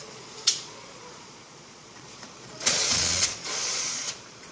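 A sharp click a little under a second in, then a handheld power drill runs in two short bursts, about half a second each, as it works at the top of a sliding door frame.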